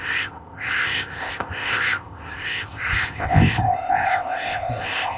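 Domestic fowl calling: a string of short, harsh calls at about two a second, joined past the middle by one drawn-out higher call.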